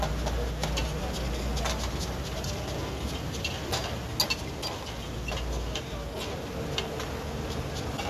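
Metal spatula and ladle clinking and scraping against a steel karahi as minced mutton is stirred in its simmering juices: irregular sharp clicks over a steady low hum.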